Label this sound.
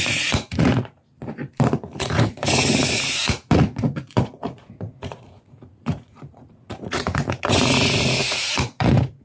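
toy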